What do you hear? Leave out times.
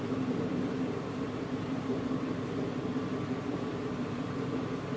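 Steady running noise of a passenger train at speed, heard from inside the carriage: an even low rumble with a faint steady whine above it.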